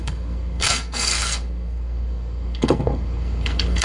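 Metal clicks and a short scrape as a bolt is backed out and the cam position sensor plate is pulled off a Honda J32A2 cylinder head. A sharp click comes about a second in, a few lighter clicks near the end and a sharp clink just before the end, over a steady low hum.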